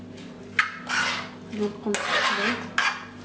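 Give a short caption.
A utensil stirring and scraping sliced onions with oil and spices in a frying pan.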